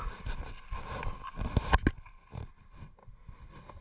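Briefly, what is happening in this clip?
Electric mountain bike being handled and set rolling on a dirt trail.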